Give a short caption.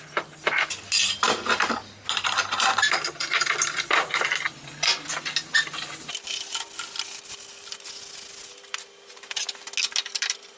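Busy clatter of metal bar clamps and hand tools knocked and handled on a workbench as a timber tabletop is glued up and clamped: many quick taps and knocks, some of them metallic.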